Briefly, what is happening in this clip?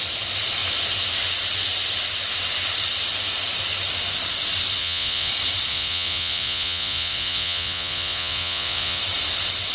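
Steady rush of airflow over a PIK-20 sailplane in gliding flight, striking the tail-mounted camera's microphone as wind noise: an even, unchanging hiss over a low rumble.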